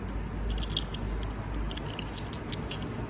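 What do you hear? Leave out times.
Handling noise: many light, scattered clicks and ticks over a steady low rumble.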